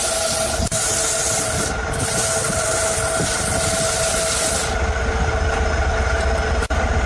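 Electric wood lathe running with a steady whine while sandpaper held against the spinning wooden blank hisses; the sanding hiss stops about four and a half seconds in, leaving the lathe running.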